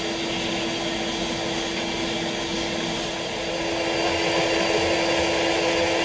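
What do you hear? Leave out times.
Bee vacuum running steadily, its hose drawing bees off a freshly cut piece of comb.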